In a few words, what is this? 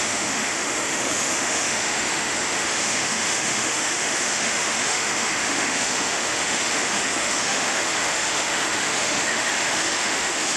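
factory machinery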